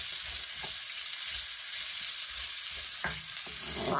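Sliced onion and minced ginger sizzling in hot oil in a wok, a steady hiss, while a wooden spoon stirs and scrapes them around the pan, with a couple of louder strokes near the end.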